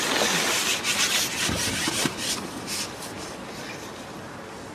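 Long carbon fishing pole being slid back and unshipped, rubbing and scraping with small knocks, dying away after about three seconds.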